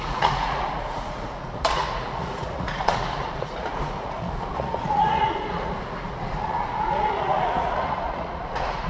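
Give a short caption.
Ice hockey game sounds: spectators' voices talking and calling out throughout.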